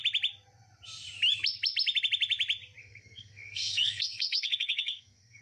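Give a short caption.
Bar-winged prinia (ciblek) singing.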